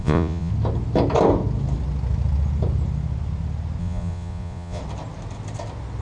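A few sharp knocks of a hand tool working a bolt on the underside of a 1965 Ford Mustang, the loudest about one and a half seconds in, with a few faint clicks near the end. A low steady rumble runs underneath.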